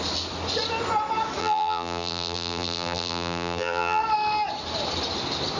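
A high voice holding long notes that bend slightly, heard twice about three seconds apart, over steady street noise with a low traffic rumble.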